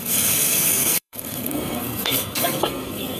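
Noodles frying in a wok: a loud sizzling hiss for about a second as they are stirred. After a cut come three sharp clicks of a metal utensil.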